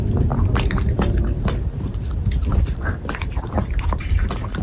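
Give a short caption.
A chihuahua biting and chewing a piece of strawberry.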